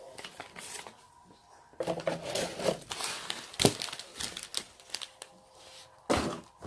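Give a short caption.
Paper sheets and clear plastic packaging being handled, rustling and crinkling in two spells with a few light taps on the table.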